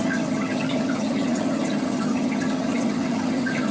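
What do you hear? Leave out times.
Aquarium sponge filter bubbling faintly, its air bubbles breaking at the water surface with scattered small pops and drips, over a steady low hum.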